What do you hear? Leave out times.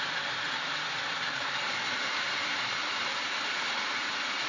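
A few short plastic clicks.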